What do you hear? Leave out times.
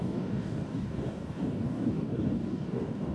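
Wind buffeting the microphone.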